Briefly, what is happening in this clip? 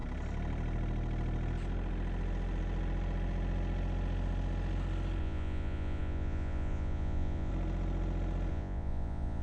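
Tractor engine running steadily.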